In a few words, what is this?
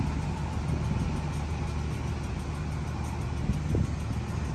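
diesel locomotive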